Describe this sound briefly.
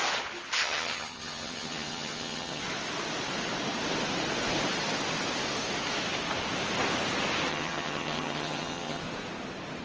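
Pool water sloshing and lapping as waves run across a swimming pool used as a wave tank.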